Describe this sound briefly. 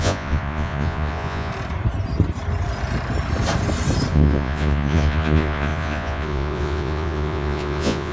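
Heavy diesel dump trucks running at a construction fill site.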